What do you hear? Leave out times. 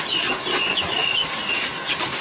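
Outdoor ambience.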